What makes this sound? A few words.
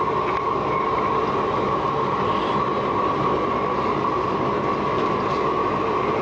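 forge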